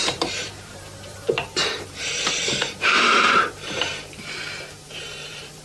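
A few scattered clicks of laptop keys being pressed one at a time, with short bursts of hiss between them.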